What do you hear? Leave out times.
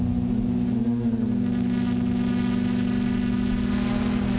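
Quadcopter drone's motors and propellers buzzing, heard from its onboard camera.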